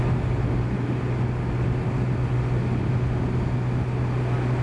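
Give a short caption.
An engine running steadily at constant speed, a loud, even drone that does not change.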